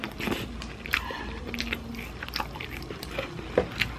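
Close-miked chewing of a mouthful of sesame-seed burger: many soft mouth clicks, with a sharper click about a second in and another near the end.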